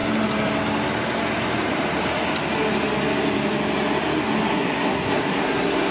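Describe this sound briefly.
Caterpillar 320D2 excavator's diesel engine running steadily.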